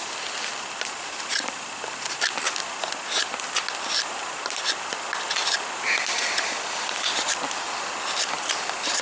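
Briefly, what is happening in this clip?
Carving knife cutting into a wooden bowl blank: a faint, irregular series of short, crisp cuts and scrapes.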